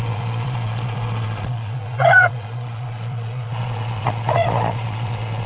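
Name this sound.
rooster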